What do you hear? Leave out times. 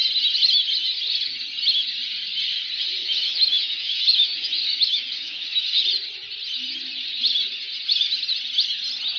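A large flock of migratory waterbirds on a lake calling all at once.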